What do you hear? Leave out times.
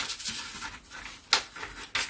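A square sheet of paper being folded and creased by hand, faint.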